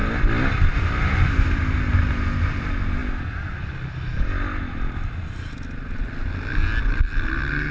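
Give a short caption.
Honda CRF450 motocross bike's single-cylinder four-stroke engine, heard onboard, revving up and down again and again as it accelerates out of turns and shifts through the gears.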